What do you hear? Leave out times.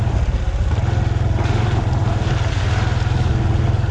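Small motor scooter riding slowly over a rough dirt track: steady engine running under a loud, constant low rumble.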